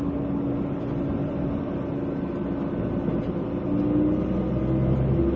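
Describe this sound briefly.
KiHa 120 diesel railcar under way, heard from inside the car: a steady diesel engine drone over a low rumble, its note sliding up and down several times, with a few faint clicks.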